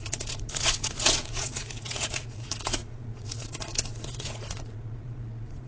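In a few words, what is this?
card pack wrapper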